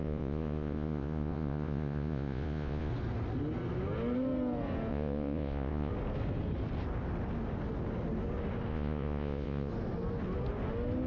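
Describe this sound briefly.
Snowmobile engine running at trail speed from the rider's seat. Its pitch slowly rises and falls with the throttle.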